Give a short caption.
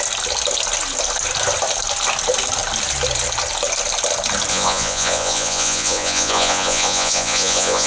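Kitchen tap running steadily into a plastic bowl of water, with small knocks and splashes as potatoes are scrubbed with a sponge in the bowl.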